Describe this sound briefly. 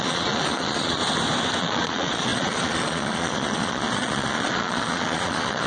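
Steady hiss of wind and rain on the phone's microphone, with a few faint ticks.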